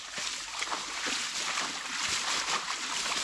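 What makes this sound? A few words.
water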